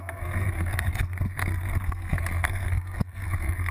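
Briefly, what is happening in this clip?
Mountain bike ridden over a rough grassy trail, heard through a camera clamped to its seat post: a steady low rumble of tyre and frame vibration, broken by frequent knocks and rattles from bumps.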